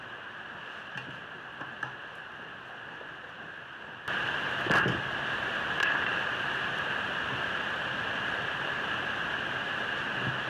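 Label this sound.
hiss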